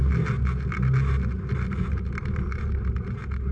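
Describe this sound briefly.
Race UTV's engine heard from inside the cab, running hard and revving up and down as it drives the course, with repeated sharp knocks through much of it.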